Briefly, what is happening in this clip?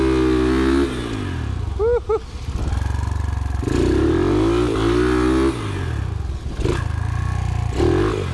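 Single-cylinder four-stroke engine of a Yamaha TTR125-based flat-track bike, revving up and falling back again and again as the throttle is worked through slides.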